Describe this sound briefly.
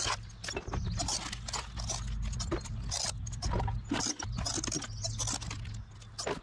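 Irregular clicks, snaps and crackles of a reacher-grabber poking through dry twigs and floating litter to pick out a can.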